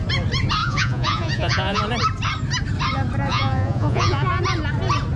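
Many puppies yipping and whimpering in their cages, a dense run of short, overlapping high calls over a steady low hum.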